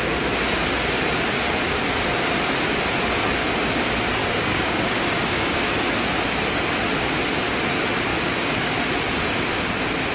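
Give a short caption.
Steady rushing noise of car wash machinery.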